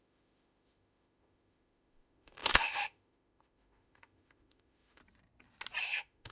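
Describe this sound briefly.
Plastic clicks and snaps from a CSM Drag Visor toy gauntlet and V Buckle belt being handled.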